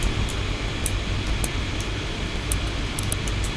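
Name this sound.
computer keyboard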